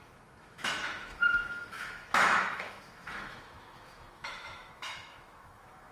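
About seven irregular bangs and knocks from an unseen source, each with a ringing, echoing tail. The loudest comes about two seconds in.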